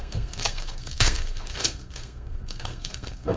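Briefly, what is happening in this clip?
Hockey card pack wrappers being torn open and crinkled, with cards handled and set down on a glass tabletop.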